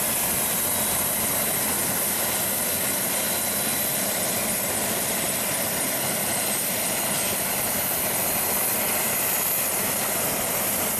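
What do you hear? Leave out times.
Light turbine helicopter idling on the ground with its main rotor turning: a steady high turbine whine over the rush of the rotor.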